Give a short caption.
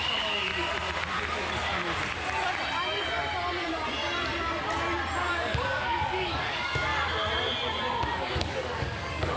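Busy indoor volleyball-hall din: many players' and spectators' voices calling and shouting over one another, with volleyballs being hit and bouncing on the courts.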